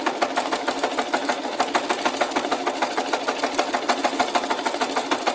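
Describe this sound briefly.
Bernina sewing machine doing free-motion stitching.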